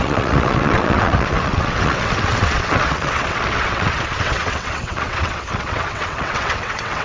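Wind buffeting the microphone: an uneven, gusting low rumble over a steady rushing hiss.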